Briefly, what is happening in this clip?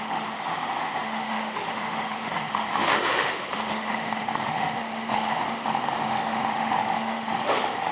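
Toyota Corolla E80 rally car's 4A-GE engine idling steadily through its sport exhaust.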